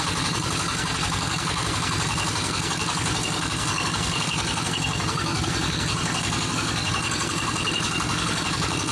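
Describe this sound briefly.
Diesel engine of a portable hydraulic water-well drilling rig running steadily, with a rapid, even knock.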